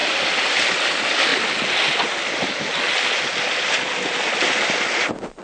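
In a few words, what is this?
boat wake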